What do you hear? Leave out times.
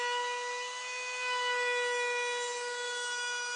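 Router running with a steady high-pitched whine as it cuts the binding channel around the edge of a guitar body in a binding-cutter jig; the pitch wavers slightly now and then.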